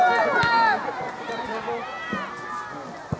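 Several high-pitched voices calling and shouting across an open soccer field, loudest in the first second and quieter through the middle, with a few short sharp knocks in between.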